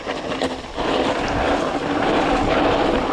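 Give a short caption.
Mountain bike rolling along a dirt trail.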